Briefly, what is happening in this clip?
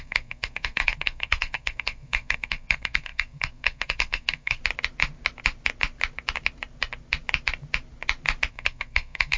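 Continuous fast typing on a Wobkey Rainy75 aluminium-cased mechanical keyboard with JWK linear switches and Cherry-profile PBT keycaps: a dense stream of key clacks.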